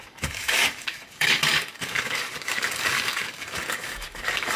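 Plastic bag of icing sugar crinkling as it is handled and opened by hand, with louder crackles about one and a half seconds in.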